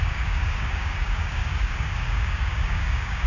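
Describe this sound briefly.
Steady hiss with a deep rumble underneath, even and unchanging: a continuous background noise track.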